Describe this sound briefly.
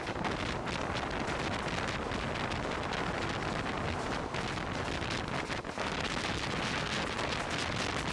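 Wind buffeting the microphone held out of a moving passenger train's window, over the steady running noise of the train on the track.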